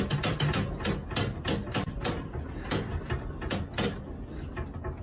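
A room's contents rattling and clicking as an earthquake shakes the building: quick, irregular knocks, dense at first and thinning out to a few separate clicks after about two and a half seconds, as the shaking dies down.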